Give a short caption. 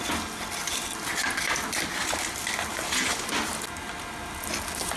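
Gloved hands dropping and packing dry, crumbly homemade sodium-silicate high-temperature cement, with soft crunching, rustling and squishing.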